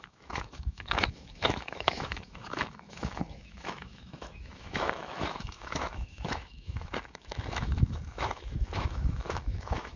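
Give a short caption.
Footsteps crunching over loose rocks and gravel on a stony shoreline, with stones clattering underfoot at an irregular walking pace.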